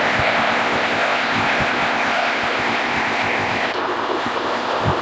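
Steady rush of water pouring down a stream cascade: an even hiss of falling water with no break, dipping slightly in level for a moment about four seconds in.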